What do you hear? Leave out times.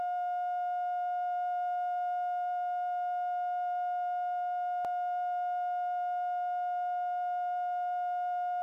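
Steady line-up test tone at a single unchanging pitch, played over colour bars at the head of a videotape.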